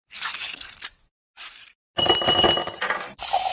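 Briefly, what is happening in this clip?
Drink-making sounds in short bursts with silent gaps.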